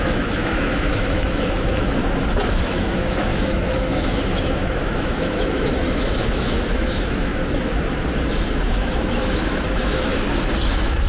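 Outdoor ambience of small birds chirping in short scattered calls over a steady background hum. A single sharp click comes about 2.5 s in, and a low rumble swells near the end.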